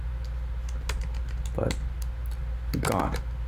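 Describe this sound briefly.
Computer keyboard typing.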